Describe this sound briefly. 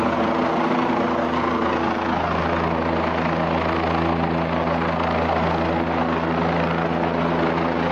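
Police helicopter flying overhead: a loud, steady rotor and engine drone.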